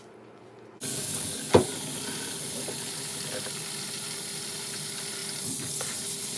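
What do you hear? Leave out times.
A plastic bag of dry long-grain rice crinkling as the grains are tipped out and pour into a plastic tub, in irregular rustling bursts.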